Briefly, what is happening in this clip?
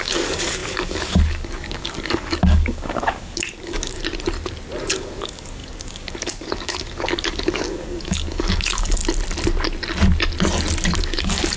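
Close-miked chewing of spaghetti carbonara with sausage: a steady stream of small mouth and lip clicks.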